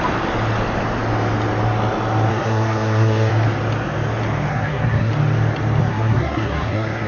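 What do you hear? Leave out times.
Road traffic noise and wind on the microphone of a camera on a moving bicycle.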